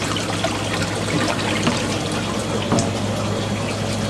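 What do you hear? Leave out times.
Water running and splashing in a live-fish holding tank, with a steady low hum and a few sharp clicks.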